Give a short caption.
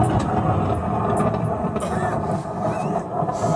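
A steady rumbling noise.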